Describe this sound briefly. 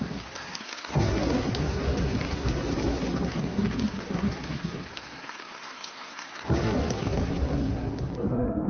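Heavy rain with rolling thunder.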